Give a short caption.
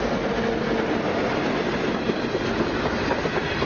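EMD GP9 diesel-electric locomotive, with its 16-cylinder two-stroke 567 engine, running as it approaches and passes close by with a loaded lumber car, growing louder.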